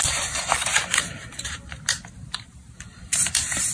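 Origami paper being folded and creased by hand on a tabletop: soft rustling with a handful of sharp paper clicks and taps spread through.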